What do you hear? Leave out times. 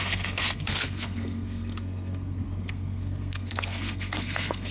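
Thick, stiff pages of an old book being turned and handled, rustling and scraping in irregular bursts, over a steady low hum.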